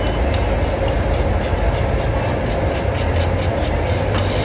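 Steady low room hum with a few faint clicks and taps as paint jars, lids and a brush are handled on a table.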